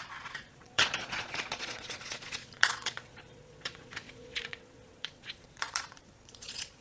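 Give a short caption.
Sheets and rolled tubes of paper being handled.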